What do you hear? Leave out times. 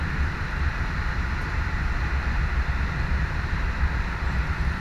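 Passenger train running along the track at speed: a steady rumble of wheels on rails that stays even throughout.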